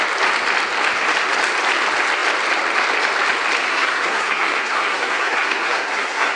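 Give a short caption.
Lecture-hall audience applauding.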